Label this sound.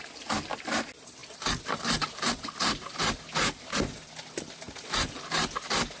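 scraping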